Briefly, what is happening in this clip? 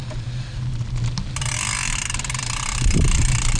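Wind noise on the microphone and the jolts of a vehicle rolling over a rough dirt road, with a low steady hum underneath.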